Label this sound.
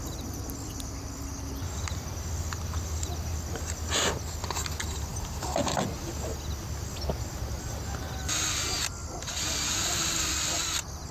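cordless drill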